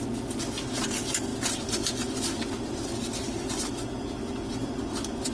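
Light, irregular clicks and scrapes of gloved hands twisting a plastic drain piece onto a kitchen sink strainer basket, over a steady low hum.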